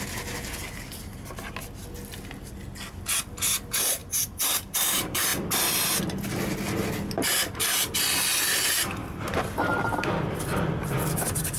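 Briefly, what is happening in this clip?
Aerosol cleaner sprayed onto a VW Golf 4 1.6 throttle body in a series of short bursts.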